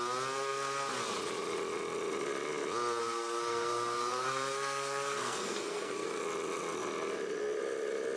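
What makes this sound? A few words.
two-stroke engine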